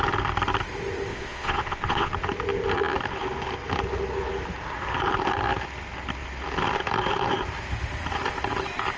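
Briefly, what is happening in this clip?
Airflow rushing and buffeting over the camera's microphone in flight under a tandem paraglider, swelling and easing in gusts, with a couple of sharp clicks.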